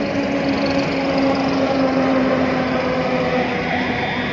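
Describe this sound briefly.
Road traffic at night: the engine drone of passing heavy vehicles, its pitch sinking slowly, over a hiss of tyre noise.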